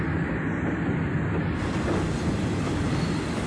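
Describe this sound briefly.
Steady, loud rumble of a train running into a station.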